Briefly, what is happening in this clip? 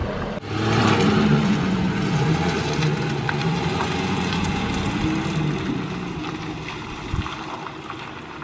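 A pickup truck's engine driving away, its low note wavering.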